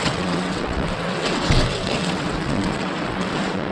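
Clear plastic shrink-wrap crinkling and crackling as it is peeled and pulled off a cardboard box, with a louder crackle a little under two seconds in.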